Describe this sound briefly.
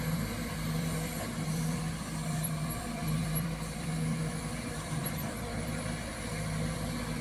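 Sumitomo hydraulic excavator's diesel engine running while it digs, with an evenly pulsing low engine note and a few sharp knocks.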